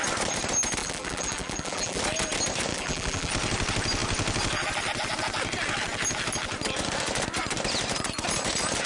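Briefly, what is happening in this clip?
Sustained automatic rifle fire from several guns at once.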